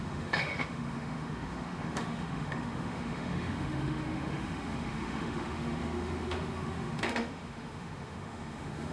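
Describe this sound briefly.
Metal ladle stirring chicken in an aluminium pot, scraping and clinking against the pot sides over a steady low background noise.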